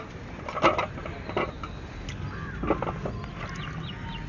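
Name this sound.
chicken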